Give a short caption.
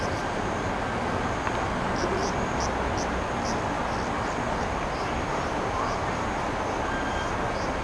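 Insects chirping in quick, repeated high-pitched pulses over a steady background hiss.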